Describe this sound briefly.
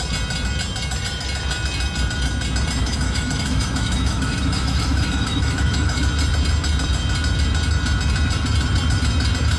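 GE four-axle Dash 8 diesel locomotive running slowly past.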